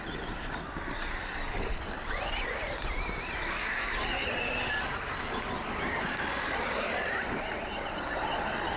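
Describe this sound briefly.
Radio-controlled off-road buggy driving over rough grass and dirt, its motor rising and falling with the throttle, with several louder bursts as it speeds up.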